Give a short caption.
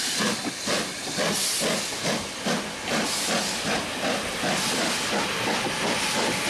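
BR Standard class 4MT 2-6-4 tank steam locomotive starting away from a stand. Steam hisses from the cylinders.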